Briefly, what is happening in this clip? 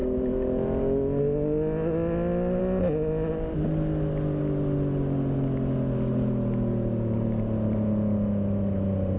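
Motorcycle engine while riding.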